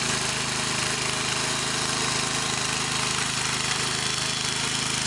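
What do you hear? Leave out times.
Small gasoline engine of a front-tine rototiller being pull-started.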